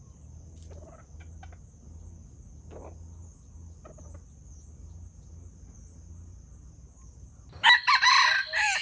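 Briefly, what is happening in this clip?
Rooster crowing.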